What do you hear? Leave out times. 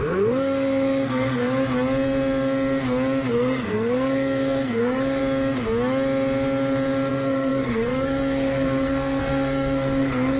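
Two-stroke 850 E-TEC engine of a Lynx Boondocker snowmobile, heard from the rider's seat, revving up and easing off over and over as the throttle is worked.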